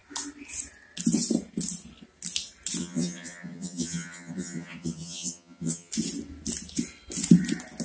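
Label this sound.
paper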